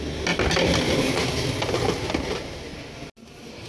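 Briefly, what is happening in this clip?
Irregular plastic clicks and ticks as a screwdriver pries the back cover of an HP Omni 120 all-in-one PC off its clips.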